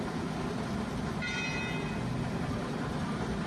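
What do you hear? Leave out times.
Pineapple cone winding machines running, a steady mechanical hum from the electric motors of the winding heads. A few brief high-pitched chirps break in.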